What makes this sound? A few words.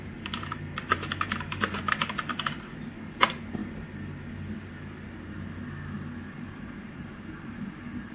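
keyboard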